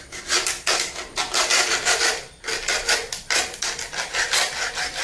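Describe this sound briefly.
A knife sawing back and forth through a thin plastic water bottle.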